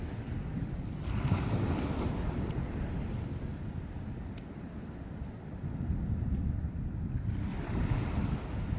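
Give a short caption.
Wind rumbling on the microphone over seaside surf.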